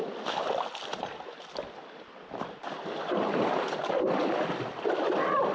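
Hikers' feet splashing and sloshing through shallow water, an irregular run of splashes and small knocks that grows louder and busier about halfway through.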